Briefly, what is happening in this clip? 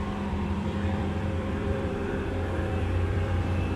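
A steady low drone from a running motor or machine, holding a few constant tones without change.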